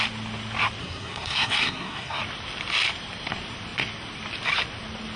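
Fibrous husk being pried and torn off a fresh coconut on a metal spike: a run of short, rough scraping rips as the coir fibre pulls away, with one sharp knock about four seconds in.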